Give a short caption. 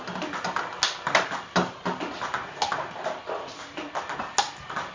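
Table tennis rally.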